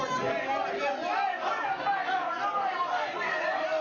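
Several people's voices talking and shouting over one another at ringside, with no single voice standing out.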